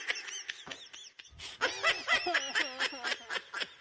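Laughter: a quick run of short, rising-and-falling giggling syllables that starts about one and a half seconds in.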